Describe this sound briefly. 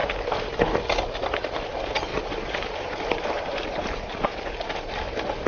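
Tyres rolling over a gravel road, a steady crunch and crackle of loose stones with many small clicks. It gets suddenly louder.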